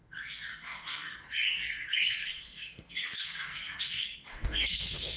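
Cockatiels squawking in a quick series of short, harsh calls, starting about half a second in and becoming louder and almost continuous near the end.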